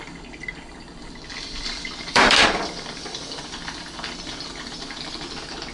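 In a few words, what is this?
bong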